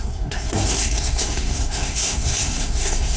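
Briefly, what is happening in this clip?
Wooden rolling pin pushed back and forth over baking paper on a wooden board, pressing a sheet of sesame-jaggery mixture thin: repeated rustling swishes of the paper.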